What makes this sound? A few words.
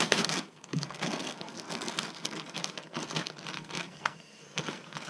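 plastic bag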